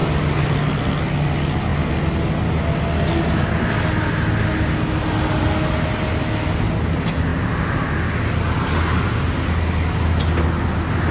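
Kobelco crawler excavator's diesel engine running steadily under hydraulic load as the machine pushes down on its bucket to lift its tracks and lowers itself back, with a sharp knock shortly before the end.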